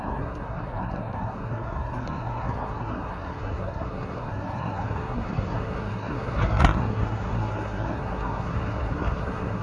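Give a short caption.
On-board sound of a Tamiya radio-controlled Toyota Land Cruiser 40: its electric motor and gears whine, rising and falling in pitch as the throttle changes, over the rumble of the tyres on the paving and the noise of street traffic.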